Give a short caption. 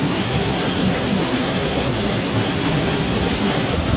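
River rapids and a small waterfall rushing over rocks below, a loud, steady rush of white water.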